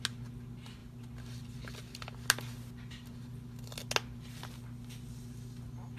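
Paper sticker sheet being handled and peeled: a few small sharp clicks and crinkles, the loudest about two seconds in, over a steady low hum.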